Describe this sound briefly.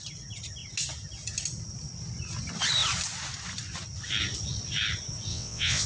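Nylon tent fabric and stuff sack rustling and crinkling in short repeated bursts as a dome tent is handled, with a few sharp clicks and knocks and footsteps on dry leaf litter. A steady high insect trill, like crickets, runs underneath.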